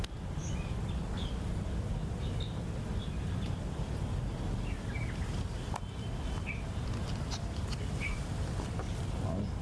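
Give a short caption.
Steady low outdoor rumble with short, high bird chirps scattered through it.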